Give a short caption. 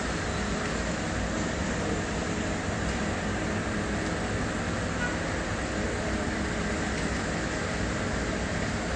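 Concrete mixer truck's diesel engine running steadily at a standstill, a loud, even low drone.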